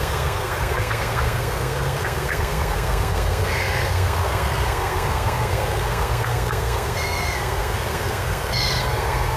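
Outdoor ambience: a steady low rumble with a few short, falling bird calls, about three and a half seconds in and again twice near the end.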